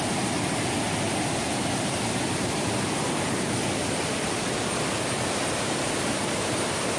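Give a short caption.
Steady roar of a small waterfall, water rushing over rocks into a shallow stream.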